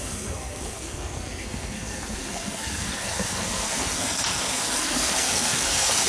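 Small artificial rock waterfall splashing steadily into a pebble-lined basin, growing louder toward the end. There is one short click about four seconds in.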